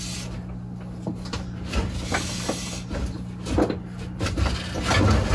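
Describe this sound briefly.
Steel wood-turning knife blade being rubbed flat on wet 600-grit sandpaper laid on a glass plate.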